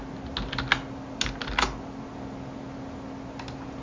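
Computer keyboard typing: a quick run of about ten keystrokes over the first two seconds, then two more clicks near the end, over a faint steady hum.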